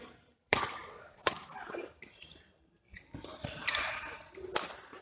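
Badminton rackets hitting a shuttlecock in a doubles rally: a string of sharp cracks, the loudest about a second in, one and a half seconds in, and near the end, with quieter court noise between.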